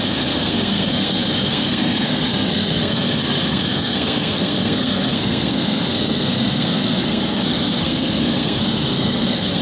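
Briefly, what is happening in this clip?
Airbus A350-900's Rolls-Royce Trent XWB turbofan engines running at taxi power as the airliner rolls past. The jet noise is a steady hiss and hum that neither rises nor falls.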